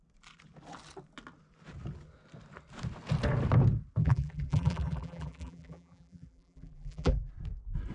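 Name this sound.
wooden boards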